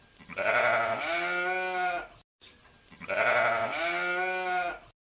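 A sheep bleating. The same long bleat is played twice, about two and a half seconds apart.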